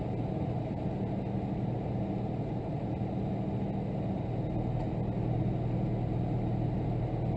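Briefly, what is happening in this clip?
Mini bike's 212cc Predator single-cylinder engine idling steadily while the bike stands still, a low even hum.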